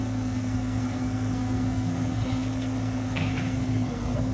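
Caterpillar 307E mini excavator's diesel engine running steadily with an even drone.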